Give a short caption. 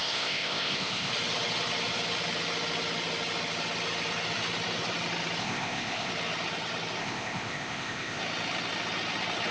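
Homemade sawmill band saw running steadily.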